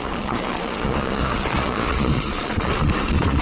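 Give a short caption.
Mountain bike riding fast down a rough, rocky trail: tyre noise on dirt and stones with frequent knocks and rattles from the bike, and wind buffeting the microphone.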